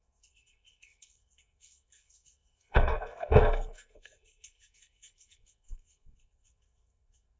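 Roe deer moving through snowy undergrowth: faint crackling, then two loud dull thumps about half a second apart a few seconds in, and two softer knocks near the end.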